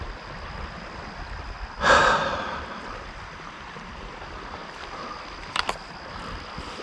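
A man's sharp, frustrated sigh about two seconds in, over the steady hiss of flowing river water. A couple of short clicks come near the end.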